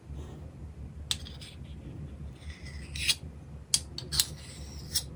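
Metal spoon scraping and clicking against a small bowl while scooping sour cream: a handful of faint, sharp clicks with a short scrape.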